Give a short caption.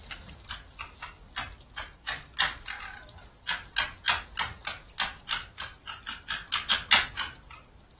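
Red foxes gekkering.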